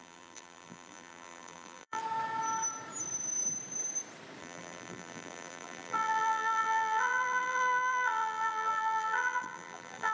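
French two-tone fire brigade siren on a VSAV ambulance, alternating between two close notes about once a second. It is loudest from about five and a half seconds in. Before an abrupt cut about one and a half seconds in, only street traffic noise is heard.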